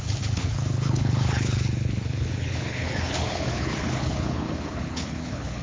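Motorcycle engines running, with one swelling louder about a second in and then fading as it passes.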